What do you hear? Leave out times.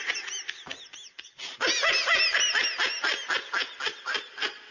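Baby monkey laughing while being tickled.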